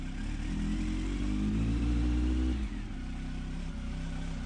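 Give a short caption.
Honda CB1300 inline-four motorcycle engine running hot, with its bent intake valve repaired.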